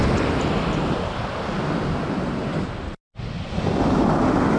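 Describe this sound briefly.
Atlantic surf breaking on a sandy beach.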